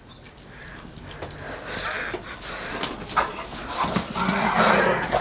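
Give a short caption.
Two dogs playing rough together, giving short repeated barks and yips. It starts almost quiet and builds.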